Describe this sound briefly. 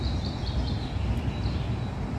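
Steady low outdoor rumble, with a small bird singing short falling trills several times over it.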